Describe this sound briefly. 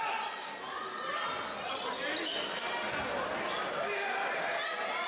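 A basketball bouncing on a hardwood gym floor during play, under the voices of a crowd of spectators filling the hall.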